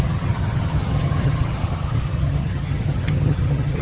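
Steady low rumble of a car engine idling, heard from inside the cabin of a Hyundai i30 N Line.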